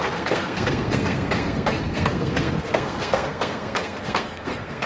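Freight train boxcars rolling past close by: steel wheels clicking over the rail joints in a repeated clickety-clack over a steady rumble.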